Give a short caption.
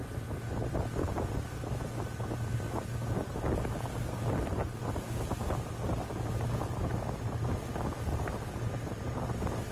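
Speedboat's outboard motor running steadily at speed, with wind buffeting the microphone and the wake rushing behind the boat.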